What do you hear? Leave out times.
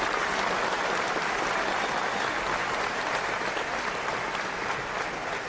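Large crowd applauding: dense, steady clapping that tapers slightly.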